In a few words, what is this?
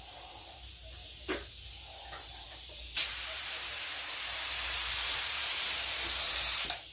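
spray gun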